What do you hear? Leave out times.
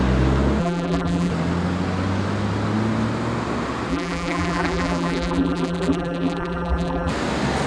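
Road traffic at a roundabout: a steady wash of tyre and engine noise.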